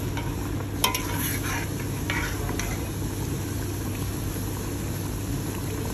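Chicken curry bubbling in a steel pot as a metal ladle stirs through it and lifts the pieces, with a few light clinks of the ladle against the pot, the sharpest about a second in.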